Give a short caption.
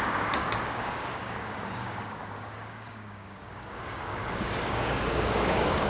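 A low-wing single-engine piston light aircraft at takeoff power just after liftoff, its engine and propeller drone fading as it climbs away.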